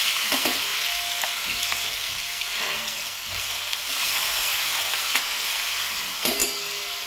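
Crushed green chilli and garlic paste sizzling in hot oil in a stainless steel pan, with a steel spatula stirring and scraping against the pan now and then. The sizzle slowly dies down.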